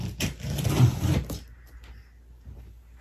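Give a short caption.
Large cardboard shipping box being worked open by hand.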